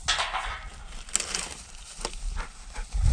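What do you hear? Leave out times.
Footsteps and rustling of a person walking through dry grass by a gravel road, with irregular small crunches and clicks.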